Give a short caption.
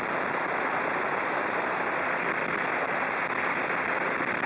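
Steady rushing noise of wind and engine aboard a flying Eagle powered hang-glider trike.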